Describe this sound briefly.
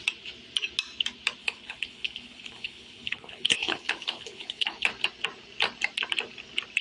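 Raw duck eggs being beaten with a metal utensil in a ceramic bowl.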